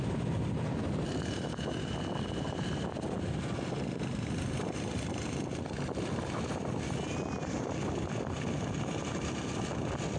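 Motorcycle engine running steadily while riding along a road, a dense low drone mixed with road noise.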